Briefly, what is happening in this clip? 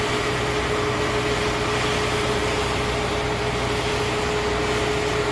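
Fishing boat's inboard engine running steadily under way, a loud low drone.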